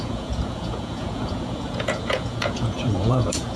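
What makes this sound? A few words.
hand tools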